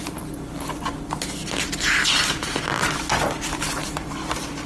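Pages of a picture book being turned and handled: paper rustling and sliding about two to three seconds in, with a short click just after.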